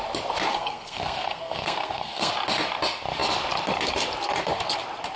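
Paintball markers firing during a game: a string of sharp, irregular pops, several a second, with paintballs smacking into bunkers.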